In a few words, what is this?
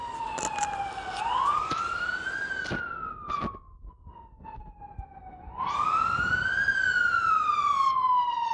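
siren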